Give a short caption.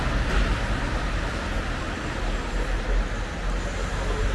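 Motor traffic on a city street: a steady low rumble that swells and fades as vehicles pass.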